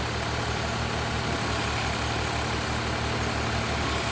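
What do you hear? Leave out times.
Massey Ferguson tractor's diesel engine running steadily, driving a Dashmesh paddy thresher through the power take-off as it threshes rice straw, with a fast, even low throb from the engine and a steady high tone over the machine noise.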